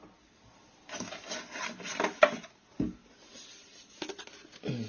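Hands fetching and handling a plastic precision-screwdriver bit case on a desk: rubbing and rustling, a sharp click about two and a half seconds in, a knock at about three seconds, then a few light clicks and a short low sound near the end.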